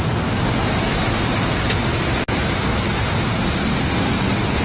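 Steady engine and traffic noise: a sport motorcycle's engine idling, with road traffic passing. The sound cuts out for an instant about halfway through.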